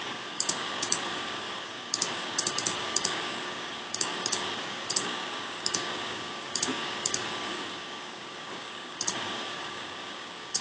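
Computer mouse buttons clicking at irregular intervals, often two or three clicks in quick succession, over a faint steady hiss of room and microphone noise.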